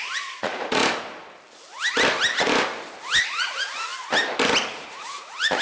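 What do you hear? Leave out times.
Lesli/Röder Moskitoschwarm 50-shot fireworks battery firing five hummers at once per volley.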